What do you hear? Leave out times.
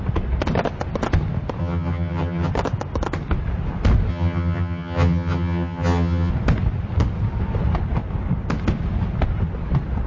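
Fireworks display with many aerial shells bursting in a dense, continuous barrage.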